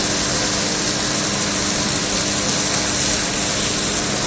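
Fish fillets frying in oil in a hot pan, sizzling steadily just after being turned, with a faint steady low hum underneath.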